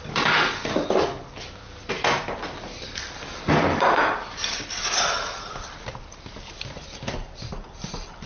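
Knocks and rattles of things being handled at a kitchen counter, the loudest about three and a half seconds in, followed by a few lighter clicks.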